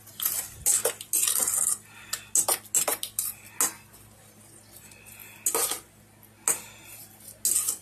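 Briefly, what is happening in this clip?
Metal spoon stirring elderberry pie filling in a metal mixing bowl: irregular clinks and scrapes of the spoon against the bowl.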